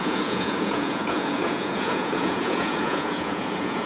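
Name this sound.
steam locomotive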